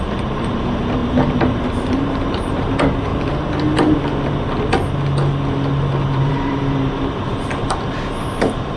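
Small screw being driven by hand with a screwdriver into a metal bracket on wood, giving scattered light clicks and ticks at irregular intervals. A steady low hum runs underneath.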